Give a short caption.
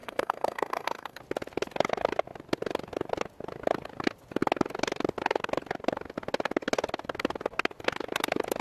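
Rubber mallet ramming molding sand into a wooden casting flask.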